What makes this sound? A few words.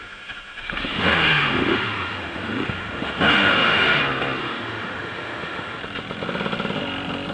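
motorcycle engine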